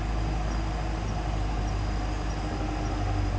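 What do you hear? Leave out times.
Engine of a rubber-tyred tourist road train, a mock steam locomotive pulling carriages, running at low speed as it approaches. It gives a steady low hum.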